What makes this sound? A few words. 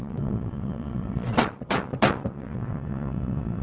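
gunfire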